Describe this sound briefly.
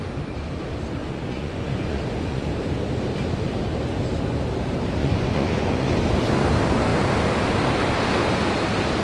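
Ocean surf breaking: a continuous rushing wash of waves and whitewater.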